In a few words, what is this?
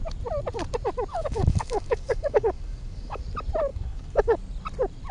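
francolin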